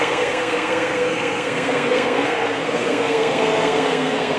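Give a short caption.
A field of dirt-track modified race cars running laps together, their V8 engines making a loud, steady, dense engine sound whose pitch drifts slightly up and down as the cars go round.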